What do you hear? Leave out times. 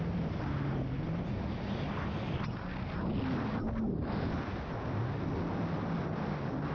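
Jet ski engine running at speed, its pitch rising and falling several times as the throttle is worked. Under it runs a loud rush of wind and water spray.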